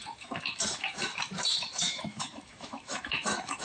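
Boxer dog eating dry kibble from a stainless steel bowl: irregular crunching and chewing, a couple of bites a second.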